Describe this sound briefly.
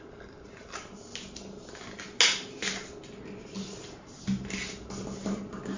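A sheet of paper being folded and its creases pressed down on a wooden tabletop: short, irregular crisp rustles and taps, some louder than others.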